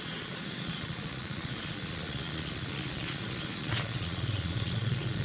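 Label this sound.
motor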